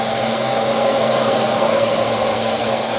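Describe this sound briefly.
Solidoodle 3D printer running.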